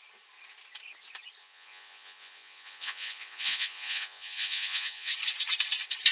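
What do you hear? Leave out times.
Polystyrene float rubbing over a plastered wall to smooth it.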